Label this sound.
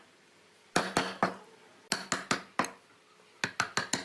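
chisel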